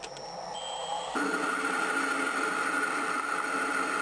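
Small metal lathe running, its spindle and chuck spinning up and then turning steadily with a whine, while the taper is being turned on a steel bar. The sound grows, jumps louder about one and a half seconds in, and cuts off abruptly just before the end.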